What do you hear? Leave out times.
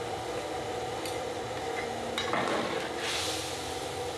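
Metal spatula scraping and knocking in a large iron wok of hot chilli oil, with a steady sizzle and bubble from the wok.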